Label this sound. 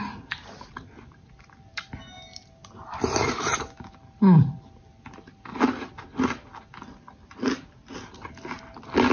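chewing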